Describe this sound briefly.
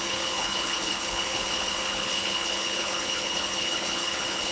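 Fadal CNC mill changing tools with a few sharp clunks.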